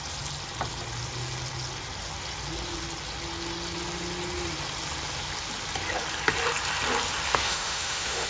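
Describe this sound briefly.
Sweet and sour sauce sizzling in a hot honeycomb-textured stainless steel wok while battered fish fillet pieces, peppers and onion are stirred and tossed with a wooden spatula.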